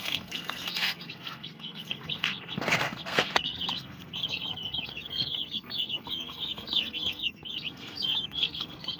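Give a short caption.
A brood of young chicks peeping continuously, many high-pitched cheeps overlapping.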